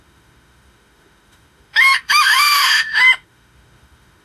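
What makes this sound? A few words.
rooster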